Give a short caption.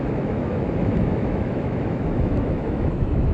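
Rough storm surf crashing and hissing steadily.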